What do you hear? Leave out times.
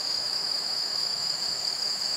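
Insects trilling steadily in a high, continuous chorus.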